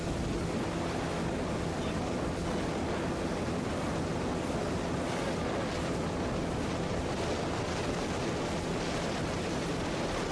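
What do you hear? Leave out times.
Speedboat engine running steadily at speed, with wind buffeting the microphone and water rushing past the hull.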